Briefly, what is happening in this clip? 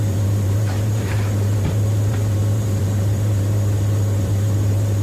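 Steady engine and propeller drone inside the cabin of a WC-130J turboprop aircraft, a constant low hum under an even roar.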